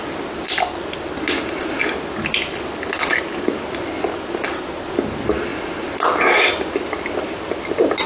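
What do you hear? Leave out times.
Close-miked eating of raw honeycomb: wet, sticky chewing with lip smacks and sharp irregular clicks.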